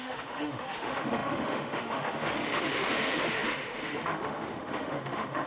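Automatic mahjong table shuffling its tiles: a steady, dense rattling clatter of plastic tiles churning inside the machine, brighter and higher for a moment about two and a half seconds in.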